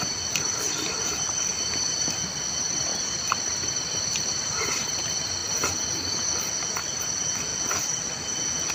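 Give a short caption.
A steady, faint, high-pitched chorus of insects, held at a few pitches, with soft clicks and smacks of chewing scattered through it.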